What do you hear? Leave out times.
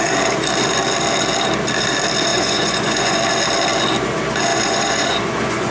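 Metal lathe running steadily, turning the freshly welded shaft.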